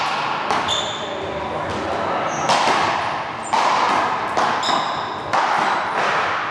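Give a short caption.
Paddleball rally.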